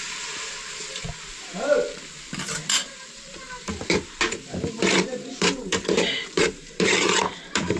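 A long metal ladle stirring and scraping inside a metal cooking pot, in quick strokes about twice a second that start about four seconds in. A steady hiss underlies the first part.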